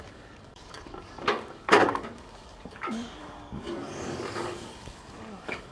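Leafy tree branches rustling as they are handled, with sharp knocks about one and one and a half seconds in, the second the loudest, and a smaller click near the end.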